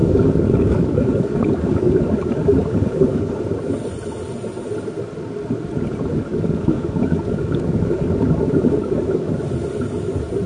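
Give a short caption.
Scuba breathing heard underwater.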